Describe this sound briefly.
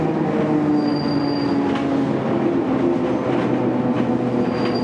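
Vintage electric tram running, heard from inside the driver's cab.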